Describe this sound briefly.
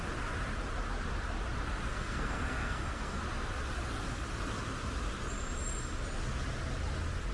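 Steady road noise of a car driving, a continuous low rumble of tyres and engine.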